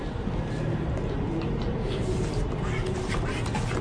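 Low background murmur of a room with a few faint, light clicks of casino chips and playing cards being handled at a blackjack table, mostly in the second half.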